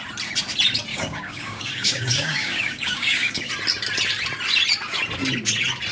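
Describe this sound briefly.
Budgerigars chattering and chirping.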